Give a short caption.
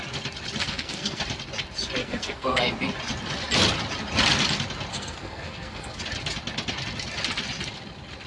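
Engine and road noise from inside a moving vehicle, a steady low rumble, with indistinct voices now and then.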